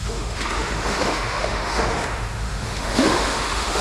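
Surf washing on the shore with wind on the microphone, a rushing noise that swells and gets louder about three seconds in.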